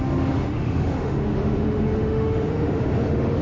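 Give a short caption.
Mazda rotary (Wankel) engine heard from inside the cabin under hard track driving, climbing in pitch in several long rising sweeps, each broken off by a sudden drop, over a constant rumble of tyre and road noise.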